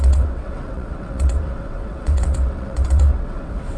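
Computer keyboard keys clicking in four short bursts of a few keystrokes each, with a dull thump under each burst.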